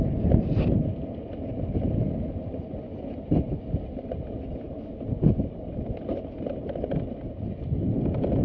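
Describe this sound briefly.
Riding noise of a small automatic scooter on a rough concrete lane: a low, uneven rumble of engine, tyres and wind buffeting the microphone, with a few sharp knocks from bumps.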